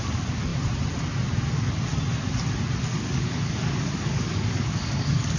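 Steady outdoor background noise: a low rumble under an even hiss.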